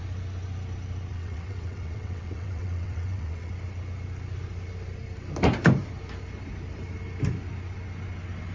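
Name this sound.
pickup truck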